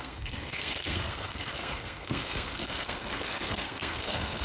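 Gift wrapping paper rustling and crinkling in a few short bursts as a present is unwrapped.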